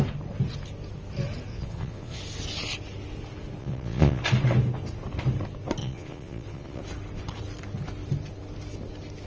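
Young ferret kits scuffling and wrestling on a fleece blanket: soft rustling, scratching and scattered light knocks, with a brief rustling rush about two and a half seconds in and a few soft thumps a little later.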